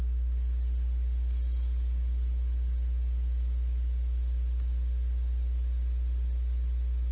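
Steady low electrical hum, with fainter, higher steady tones above it, typical of mains hum picked up by the recording setup; a few faint ticks come through.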